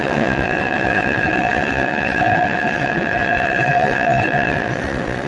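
Taipei Metro C371 train running in a tunnel: a steady rumble with a high whine on several pitches, which fades out near the end, leaving the rumble quieter.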